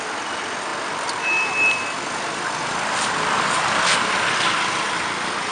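A motor vehicle passing, its noise swelling to a peak about four seconds in, with a short steady high beep about one and a half seconds in.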